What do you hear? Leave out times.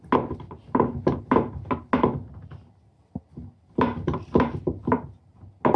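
Wooden rolling pin rolling a stuffed potato paratha out on a round rolling board, making a quick series of wooden knocks and thunks as the pin and board strike the counter.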